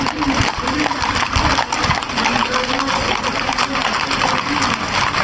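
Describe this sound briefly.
Hooves of many horses clip-clopping, a dense, irregular patter of sharp clicks, with people's voices talking underneath.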